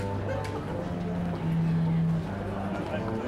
neoscenes: viola player in front of Coles